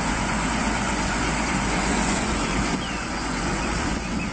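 Diesel engine of a three-axle dump truck running steadily as the loaded truck drives slowly and turns.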